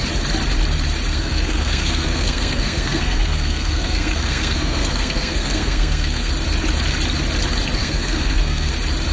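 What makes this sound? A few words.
waterfall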